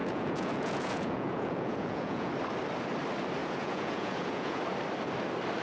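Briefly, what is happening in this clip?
Explosive demolition of a concrete tower block.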